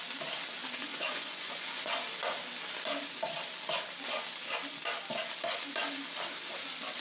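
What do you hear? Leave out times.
Chicken frying and sizzling in a hot pan while it is turned, with frequent clicks and knocks of metal tongs against the pan.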